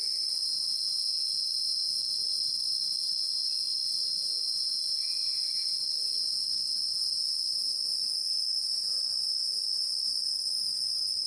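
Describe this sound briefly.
Chorus of insects: a shrill, steady high buzz in two pitches that goes on without a break.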